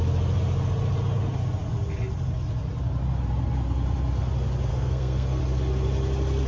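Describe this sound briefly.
Cab interior of a 1997 Freightliner FLD112 tractor cruising at highway speed. Its 400 hp Cummins M11 inline-six diesel and the road noise make a steady, loud low drone.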